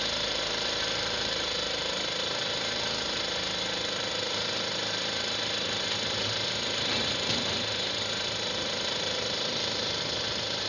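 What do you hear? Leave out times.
Engine of a small railway locomotive running steadily while it hauls the wagon along the track, with a constant rattling clatter.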